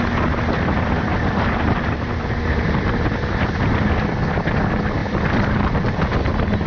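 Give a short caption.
Evinrude outboard motor running steadily at speed as the boat planes, with the rush of wake spray and wind on the microphone.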